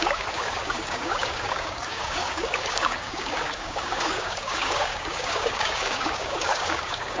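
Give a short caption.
Steady running-water sound, like a flowing stream, with fine trickling detail and no pauses: the cover track of a subliminal audio.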